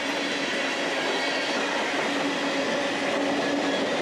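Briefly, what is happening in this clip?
Covered hopper cars of a freight grain train rolling past at close range: the steady loud rush and rumble of steel wheels on rail, with a steady hum running through it.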